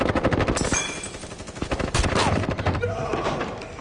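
Automatic gunfire: a long, rapid burst of many shots a second, with a couple of heavier blasts in it, thinning out and dying away near the end.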